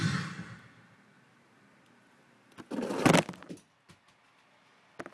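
The tail of a dubstep track with growling bass, fading out about half a second in. About two and a half seconds in comes one loud, sharp crackling knock lasting about half a second, then a couple of faint clicks near the end.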